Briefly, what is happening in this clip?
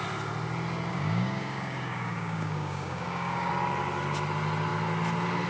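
Small engine of a powered paraglider (paramotor) droning in flight.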